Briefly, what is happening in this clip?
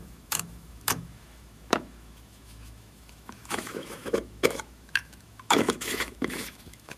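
Small plastic toy and cosmetic containers being handled and opened.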